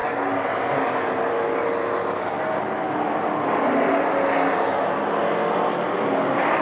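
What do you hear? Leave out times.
Several late-model stock car engines running at racing speed on a short oval, their overlapping pitches wavering as the cars lap.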